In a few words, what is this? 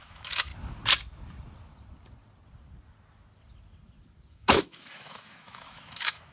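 shotgun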